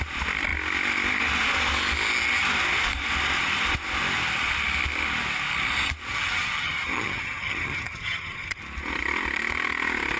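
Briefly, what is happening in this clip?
Dirt bike engine ridden hard on a motocross track, heard from a helmet camera: its note rises and falls as the throttle opens and closes, with wind rush on the microphone and a few brief cuts in the sound.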